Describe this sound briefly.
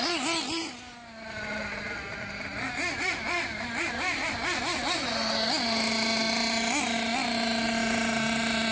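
Small nitro glow engine of a 1/8-scale RC buggy running at a high buzzing pitch that keeps rising and falling as the throttle is blipped.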